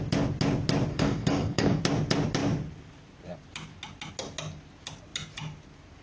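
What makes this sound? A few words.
hammer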